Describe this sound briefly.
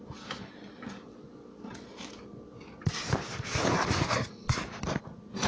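Wooden beer crate being opened by hand: scattered sharp clicks and knocks from the lid and its metal latch.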